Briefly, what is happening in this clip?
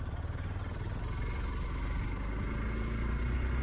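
Motorcycle running at riding speed, the engine under a steady, heavy low rumble.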